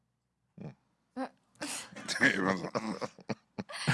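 After a brief silence, a few short breathy bursts, then people laughing and coughing in a burst of about a second and a half.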